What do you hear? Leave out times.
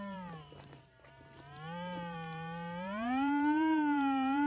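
Metal detector sounding a continuous, wavering tone as its search coil sweeps over the ground, the pitch rising and falling with each swing.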